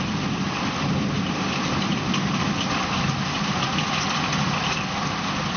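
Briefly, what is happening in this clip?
Heavy rain falling steadily in a thunderstorm, a constant hiss. Under it a low rumble swells and fades a few times.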